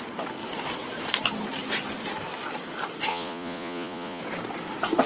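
Soft, irregular clicks and smacks over a faint background hiss, from a mother long-tailed macaque and the newborn nursing at her belly.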